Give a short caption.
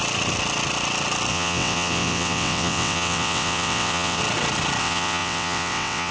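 Small generator engine running steadily, powering an electric eel-fishing shocker.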